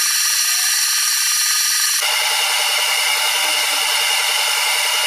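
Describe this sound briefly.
Flux Beamo desktop CO2 laser engraver running as it engraves glass on its rotary add-on: a steady mechanical whir of its fan and motors in sped-up footage.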